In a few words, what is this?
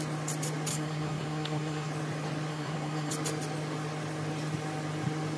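machine hum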